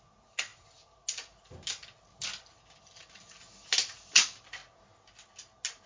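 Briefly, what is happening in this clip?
Irregular sharp clicks and knocks of hard plastic and metal parts as a new Manfrotto tripod is unpacked and handled.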